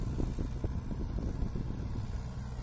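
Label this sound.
tractor engine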